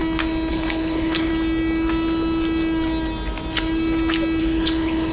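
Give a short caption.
A steady electrical hum.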